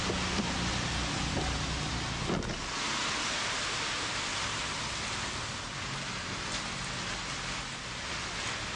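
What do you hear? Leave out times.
Motorbike engine running while riding, with wind rushing over the microphone.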